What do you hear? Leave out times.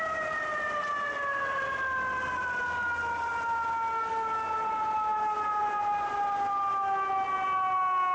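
Federal Signal EQ2B electromechanical siren on a fire truck, sounding wail.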